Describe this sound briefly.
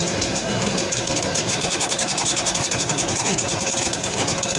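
A spoon rubbing cooked blackcurrants through a fine metal mesh sieve, with fast scraping strokes against the wire.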